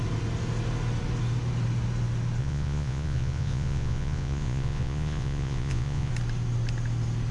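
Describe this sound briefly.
Cabin sound of a 2005 Mini Cooper S R53 at highway speed: the steady drone of its supercharged 1.6-litre four-cylinder engine over road noise.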